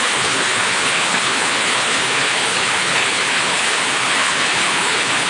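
Waterfall and river water rushing in a steady, unbroken roar of falling and flowing water.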